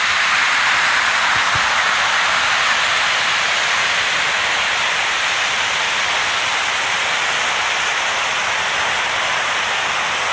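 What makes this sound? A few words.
stream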